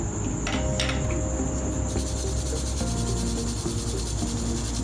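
A steady, high-pitched cricket-like trill runs throughout and turns into a faster pulsing chirp about two seconds in. Two light metallic taps, a spoon against a flour sieve, come about a second in.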